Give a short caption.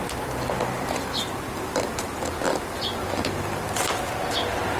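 Shiba Inu gnawing a clear plastic PET bottle, its teeth working at the neck and cap: irregular crackling clicks and crinkles of the thin plastic.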